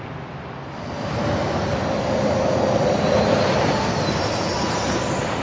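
Hydrogen fuel cell car driving by: a steady rush of road and tyre noise with a faint steady whine. It grows louder about half a second in, then holds.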